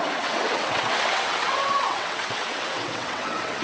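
Water splashing and streaming off a polar bear as it hauls itself out of the pool onto the rocky edge, over a steady rush of water.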